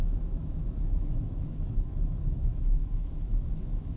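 Road and tyre rumble heard inside the cabin of an electric BMW iX3 as it accelerates, a steady low noise with no engine note.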